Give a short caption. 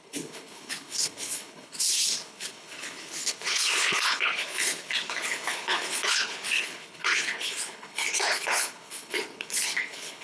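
Origami paper being folded and creased by hand: irregular crisp rustles and crinkles, coming in short clusters.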